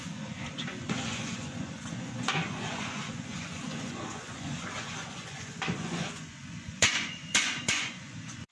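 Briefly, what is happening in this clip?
A long metal spoon stirring thick dal in a large metal cooking pot, scraping and knocking against the pot, over a steady low rumble. It ends with three sharp clangs of spoon on pot, and the sound cuts off suddenly just after.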